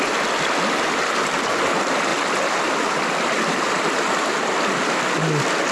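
Creek water running high and fast, rushing steadily over a shallow riffle. A brief low hum about five seconds in.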